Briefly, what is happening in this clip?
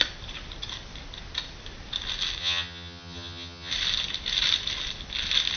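Clear plastic bag crinkling as a ball joint is unwrapped, with a small cardboard box being handled. The crinkling comes in irregular bursts.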